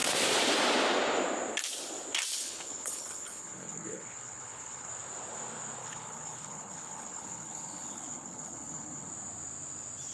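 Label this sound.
rifle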